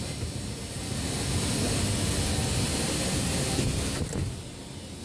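Automatic tray-filling line machinery running: a steady low mechanical rumble with a noisy hiss over it, quieter for a moment near the end.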